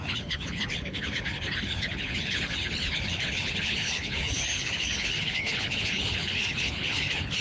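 A large flock of gulls calling all at once, a dense, continuous chorus of overlapping squawks, over a steady low rumble.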